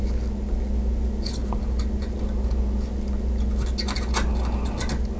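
Soldering iron tip pressing copper desoldering braid over the solder pads of a circuit board, giving faint scratching and rubbing strokes as the braid wicks up old solder, over a steady low hum.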